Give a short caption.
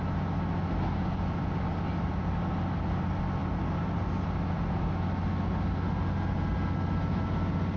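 Hitachinaka Seaside Railway Minato Line diesel railcar under way, heard from inside the passenger cabin: a steady low engine drone with running noise and faint thin whining tones above it.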